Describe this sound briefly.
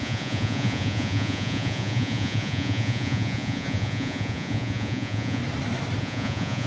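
Loaded coal hopper wagons (Falls type) of a freight train rolling past, a steady low rumble of wheels running on the rails.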